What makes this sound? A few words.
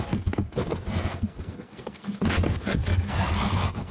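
snow shovel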